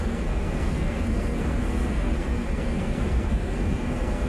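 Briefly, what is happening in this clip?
Inside the car of the Terminal Link airport people-mover train, a cable-hauled automated shuttle, running along its elevated guideway: a steady low rumble.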